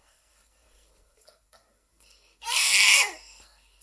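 A young child's loud, high-pitched shriek lasting about half a second, a little over halfway through, dropping in pitch at its end; before it only faint room sounds.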